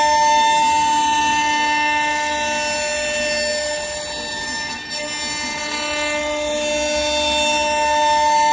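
CNC router spindle running with a steady, high, multi-tone whine while its bit cuts a round recess into a wooden panel, over a rough noise of wood being milled. The level dips slightly about three and a half to four and a half seconds in.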